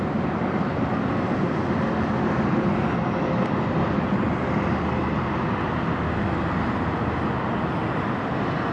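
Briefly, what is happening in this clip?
Diesel engine of a Kenworth semi truck running steadily at low speed.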